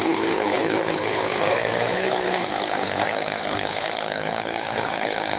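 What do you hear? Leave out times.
Engine of a Wrong Way RC Slide 58 aerobatic model airplane running in flight. Its pitch rises and falls continuously as the throttle is worked through 3D manoeuvres.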